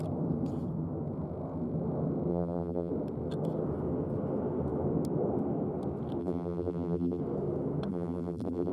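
Boeing 737-800 jet airliner climbing out overhead, its CFM56-7B turbofan engines giving a steady, even rumble.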